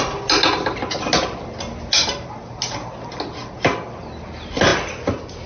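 Irregular light clicks and metallic taps of small parts and a tool being handled while the bike's disc brake caliper is taken apart, about eight sharp clicks unevenly spaced.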